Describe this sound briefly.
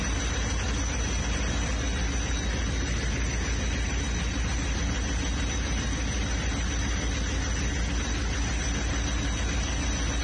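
Diesel locomotive engine idling while the train stands. It gives a steady, fast low throb with a constant hum and a thin high whine over it.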